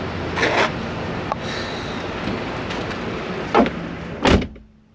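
A pickup truck door is slammed shut about four seconds in; it is the loudest sound. Before it there are a few lighter knocks and clicks over steady background noise.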